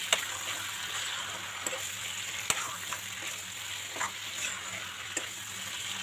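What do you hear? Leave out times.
Chicken and tomato masala sizzling in a steel wok, stirred with a steel spatula that scrapes and clicks against the pan again and again.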